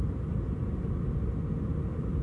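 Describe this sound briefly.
Cabin noise of an Airbus A321 on its descent towards landing, heard from a window seat over the wing: a steady low rumble of engines and airflow.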